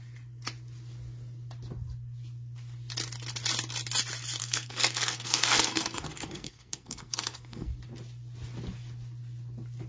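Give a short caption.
Trading cards and a clear plastic card sleeve rustling and crinkling in nitrile-gloved hands as a card is slid into the sleeve, with scattered soft clicks.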